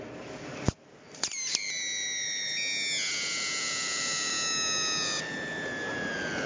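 A dandelion stem carrying 2000 volts from a microwave-oven transformer: a couple of sharp cracks about half a second in, then a high whistling squeal with overtones that slowly falls in pitch until near the end.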